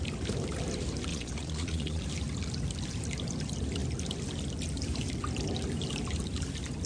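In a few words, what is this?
creek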